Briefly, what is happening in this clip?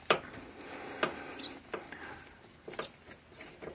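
Scattered light clicks and knocks of a spark plug socket and extension being worked onto a spark plug among rubber hoses.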